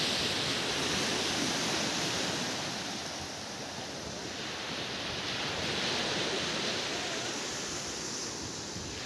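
Surf washing onto the sand at the water's edge, mixed with wind on the microphone; the wash swells about half a second in and again past the middle.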